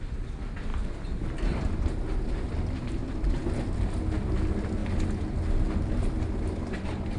Hotel Kingdom, Kaoshiung City - In Hotel
In Hotel, In the hotel lobby
Binaural recordings
Yancheng District, Kaohsiung City, Taiwan, 13 May, ~20:00